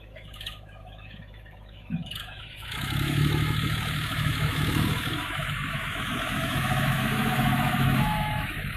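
A John Deere 5045 D tractor's diesel engine, quiet at first with two faint knocks, then much louder from about two and a half seconds in as the tractor pulls away with its loaded trolley and passes close by, running under load at a steady pitch.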